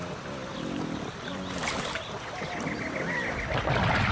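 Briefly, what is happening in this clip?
Water splashing and churning as Australian pelicans plunge their bills into the water after fish, in three loud bursts.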